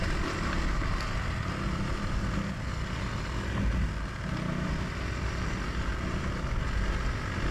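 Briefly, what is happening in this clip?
Dirt bike engine running as it is ridden, its pitch rising and falling with the throttle and gear changes.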